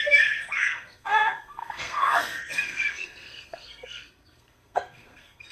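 A woman laughing hard in high-pitched, broken bursts that weaken into breathy gasps and fade out about four seconds in.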